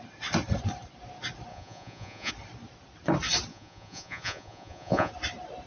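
A balloon being blown up by mouth: faint, short breaths and puffs of air into it, the loudest about three seconds in, with another about five seconds in.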